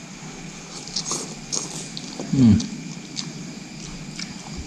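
A person eating hot noodle soup: slurping noodles in and chewing, with small wet clicks, and a short low 'mm' from the eater about two and a half seconds in.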